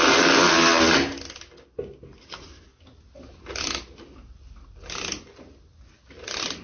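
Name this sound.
drill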